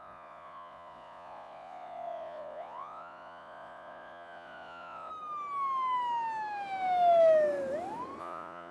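Fire engine siren wailing as the engine drives past. Its pitch falls slowly, then jumps quickly back up twice. It grows loud and is loudest about six and a half to seven and a half seconds in.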